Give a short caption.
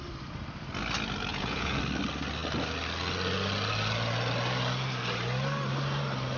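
Rock crawler's engine working hard under load.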